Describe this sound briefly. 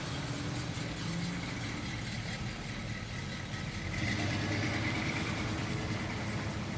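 Engines of several cars and trucks idling and revving as they drive past one after another, with changes in sound where one vehicle gives way to the next.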